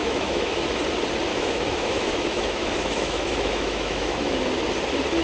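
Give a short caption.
Steady background noise, an even rumble and hiss with no speech, holding level throughout, with a couple of faint ticks.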